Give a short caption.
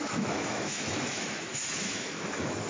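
A row of mechanical punch presses running in a stamping shop: a steady loud rumble and clatter with irregular heavy thumps from the press strokes, and a couple of short bursts of hissing air.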